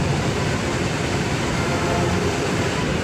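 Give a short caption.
Diesel engine of a loaded cargo truck running as it drives up the ramp into a ferry's vehicle deck: a steady, dense rumble that grows brighter as the truck comes closer.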